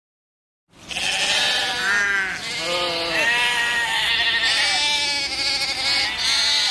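A flock of goats bleating, many calls overlapping, starting about half a second in after a moment of silence.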